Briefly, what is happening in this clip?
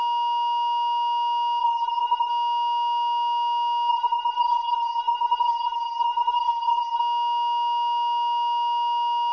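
Loud, steady 1 kHz line-up test tone.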